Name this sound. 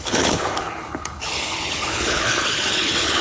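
vinyl slide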